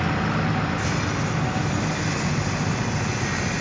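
Steady outdoor background noise: a low rumble with an even hiss over it, which grows a little brighter about a second in.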